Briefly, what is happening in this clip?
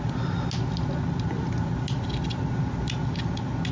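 Scattered light clicks and taps of small plastic doll pieces being handled.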